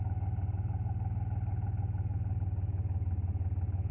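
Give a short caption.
1991 GMC Typhoon's turbocharged 4.3-litre V6 idling steadily after a cold start.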